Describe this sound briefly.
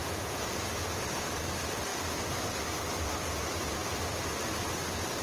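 Waterfall pouring down a steep rock slab into a plunge pool: a steady, unbroken rush of falling water.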